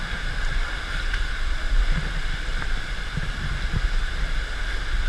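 Water rushing around a camera held at the water's surface, with a steady low rumble of wind and handling on the microphone and a few soft knocks.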